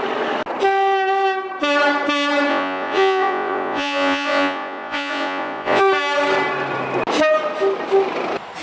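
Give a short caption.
British Rail Class 37 diesel locomotives sounding their two-tone horns, one after another: a long run of short and long blasts alternating between a high and a low note, over the noise of the passing trains.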